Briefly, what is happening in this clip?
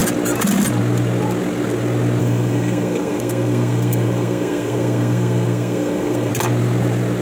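Industrial sewing machine's motor humming steadily while idle.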